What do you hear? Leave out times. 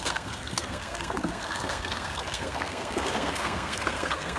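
Double-bladed kayak paddles dipping into calm river water, with light splashing and trickling of water throughout.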